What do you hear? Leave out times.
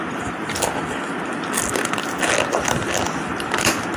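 A person eating rice by hand from a steel plate and chewing: a scatter of small clicks and smacks.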